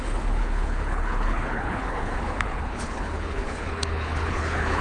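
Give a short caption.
Street traffic noise: cars passing on the road, swelling and fading several times over a heavy low rumble.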